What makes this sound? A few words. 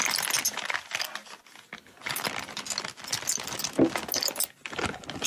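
plastic bag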